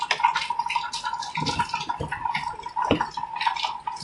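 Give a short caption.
Soldering work on a TV main board: constant small crackles, clicks and taps under a steady high-pitched whine.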